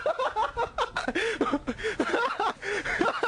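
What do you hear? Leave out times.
Loud, hearty laughter in quick repeated bursts, the pitch of each burst arching up and down.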